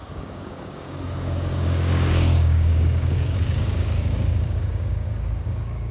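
Two heavy touring motorcycles riding uphill and passing close by, their engines humming louder as they near. The loudest point, a rush of engine and road noise, comes about two seconds in as the first bike goes past, then the sound eases off.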